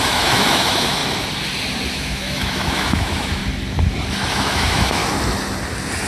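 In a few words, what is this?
sea waves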